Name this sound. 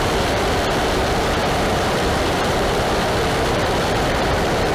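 rocket engine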